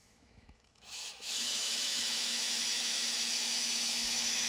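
Cordless drill boring into a wooden stair rail: after a brief blip of the trigger, the motor starts about one and a half seconds in and runs steadily at one speed, a constant hum with a high whir.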